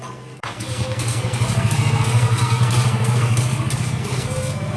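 A steel spoon stirring and scraping dry red poha flakes around a stainless steel kadai, starting under a second in. Under it runs a loud, steady low hum with a fast flutter, like a small motor running.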